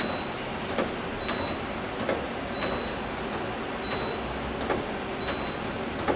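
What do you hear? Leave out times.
Okuma LU25 CNC lathe running with a steady hum, its tool turret indexing over and over.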